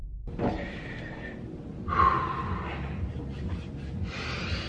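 A man breathing heavily in three long breaths. The second begins with a sharp gasp.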